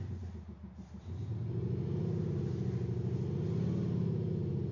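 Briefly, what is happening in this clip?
Mercedes GLE V167 revved while standing, its exhaust note augmented by a Panthera LEO MAGNA Sound Booster active-exhaust speaker set to Race mode.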